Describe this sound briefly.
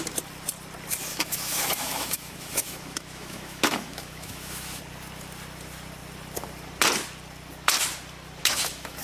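Bamboo being chopped or struck with a tool.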